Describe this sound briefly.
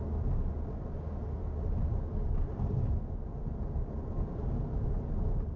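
Steady low rumble of road and tyre noise heard inside a Volkswagen Mk7 GTI's cabin while it drives along.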